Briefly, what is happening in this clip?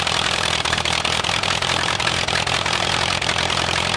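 The 125 hp Franklin air-cooled flat-four engine of a Zenith CH601XLB is running and turning the propeller.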